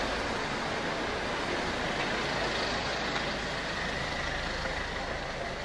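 Road traffic on a city street: cars passing, a steady noise that slowly eases off toward the end.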